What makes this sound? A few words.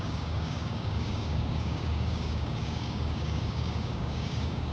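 insects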